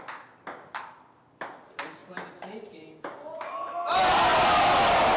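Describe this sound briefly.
Table tennis rally.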